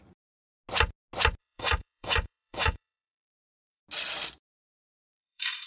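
Five sharp knocks on a wooden cutting board, about two a second, followed by a brief rustling clatter and a shorter, lighter one near the end.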